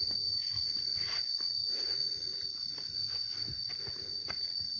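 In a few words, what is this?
insects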